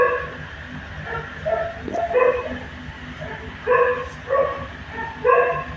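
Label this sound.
dog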